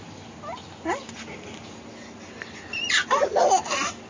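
A baby babbling: two short rising sounds about a second in, then a louder burst of babbling with a sharp high rise near the end.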